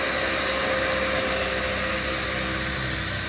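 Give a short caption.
An 85 hp Chrysler outboard motor on a small speedboat runs at towing speed, its pitch rising and falling as the throttle changes.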